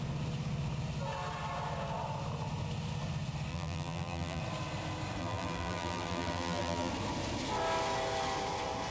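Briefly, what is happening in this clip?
Freight train passing at speed.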